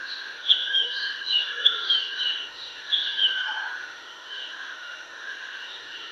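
Birds chirping: a run of quick, falling chirps, thickest from about a second to three and a half seconds in, over a steady high-pitched drone.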